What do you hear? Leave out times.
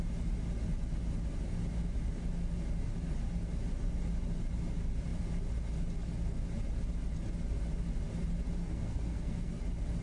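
Steady cabin noise in a Boeing 777-300 with Rolls-Royce Trent engines: a loud, even low rumble of engines and airflow with a faint steady whine above it.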